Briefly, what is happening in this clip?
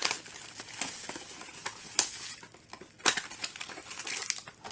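Plastic trading-card pack wrappers and box wrap being torn open and crinkled by hand, in irregular crackles and short rips, with some cardboard box handling.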